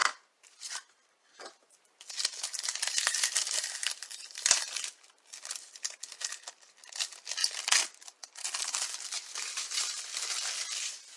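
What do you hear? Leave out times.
Wrapper of a baseball trading-card pack being torn open and crinkled: sharp snaps and rustles.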